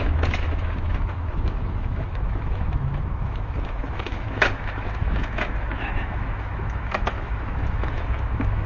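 Mountain bike riding along a leaf-covered forest dirt trail: tyres rolling over leaves and twigs, with a scattered handful of sharp snaps and clicks over a steady low rumble.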